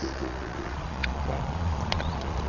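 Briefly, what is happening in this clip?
Woodland birds calling.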